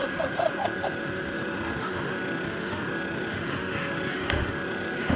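Car engine running steadily, with brief voices in the first second and two sharp knocks near the end.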